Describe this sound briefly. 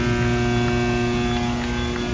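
Steady electrical hum made of several constant tones at once.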